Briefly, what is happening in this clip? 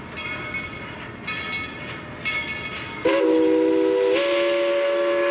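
A locomotive bell rings steadily.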